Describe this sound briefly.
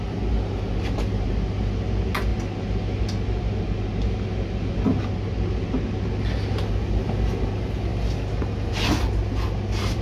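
Steady low mechanical hum of a flue fan dilution system fan running. Scattered clicks and knocks of handling sit over it.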